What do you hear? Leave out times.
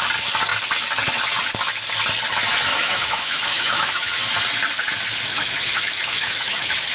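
Tilapia deep-frying in hot oil in a wok: a loud, steady crackling sizzle.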